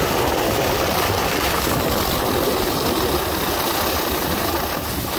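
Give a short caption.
Wind buffeting the microphone over the hiss and scrape of edges sliding and carving on semi-firm groomed snow.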